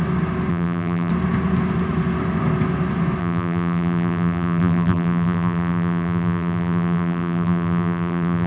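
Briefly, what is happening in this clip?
Tata Hitachi crawler excavator's diesel engine running steadily as the machine digs, with a constant low hum.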